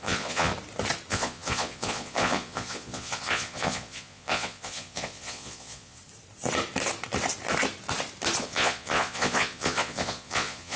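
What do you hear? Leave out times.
A deck of tarot cards being shuffled by hand.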